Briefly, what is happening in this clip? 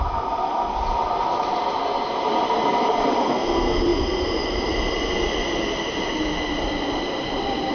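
Stockholm metro train arriving: wheel and rolling noise with a high whine as it slows to a stop.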